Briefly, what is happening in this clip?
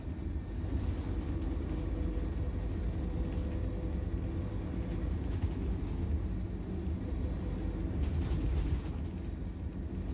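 Scania K280UB city bus under way, heard from the rear of the cabin: the rear-mounted Scania DC9 five-cylinder diesel runs steadily with a low rumble and road noise, with scattered clicks and rattles from the interior.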